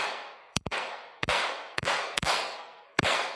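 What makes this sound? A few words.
pistol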